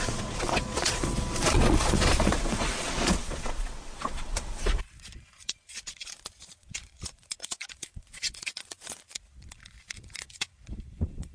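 Rustling and clatter of someone moving about inside a pickup cab, with one sharp loud click about one and a half seconds in. After a sudden drop, faint scattered clicks and knocks of metal patio heaters being unloaded from a truck bed.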